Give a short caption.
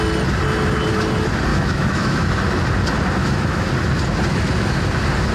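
Steady road and wind noise inside a car cabin at highway speed, with a heavy low rumble.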